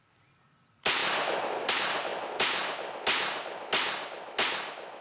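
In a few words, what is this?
pistol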